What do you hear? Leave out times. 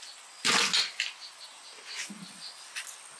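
Boiled corn ears dropped one after another into a plastic bucket.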